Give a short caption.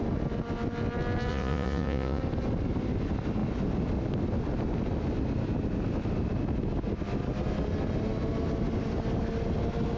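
Motorcycle engine running at speed, its pitch rising several times as it accelerates and dropping back between, over a heavy rush of wind on the microphone.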